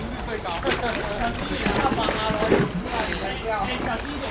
Keelung, Taiwan - waves
Young students are ready to play Diving, Rode NT4+Zoom H4n